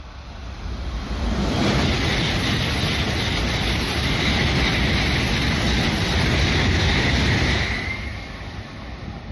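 N700-series Tokaido Shinkansen bullet train passing through the station at high speed without stopping. A rush of air and wheel noise builds over about two seconds, holds loud for about six seconds as the cars stream past, then fades, with a faint tone falling in pitch as the train recedes.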